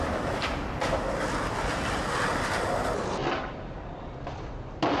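Skateboard wheels rolling on concrete and stone, with a few sharp clacks of the board, and a loud crack near the end.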